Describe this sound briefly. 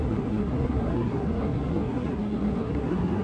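Steady cabin roar of an Airbus A320 on final approach, heard from a window seat: engine noise and airflow, with a faint steady hum underneath.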